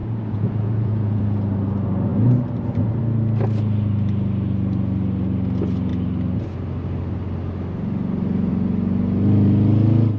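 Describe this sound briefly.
Jaguar XFR's supercharged 5.0 V8 running under way at fairly steady revs, its pitch jumping up or dropping abruptly several times as the automatic gearbox changes gear.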